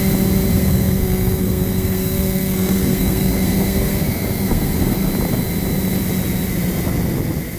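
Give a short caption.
Quadternium Spidex V3 quadcopter's motors and propellers in flight, picked up by the GoPro mounted on it: a steady low hum with high whines over a rushing noise.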